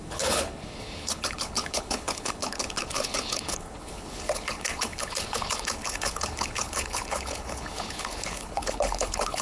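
Wire whisk beating raw eggs in a stainless steel bowl: quick, regular clicks of the whisk against the metal, about five a second, with the wet slosh of the egg, starting after a second or two.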